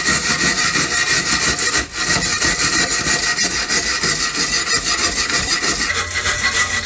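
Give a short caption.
An abrasive tool scraping continuously on the lamp's metal, taking off rust or old finish.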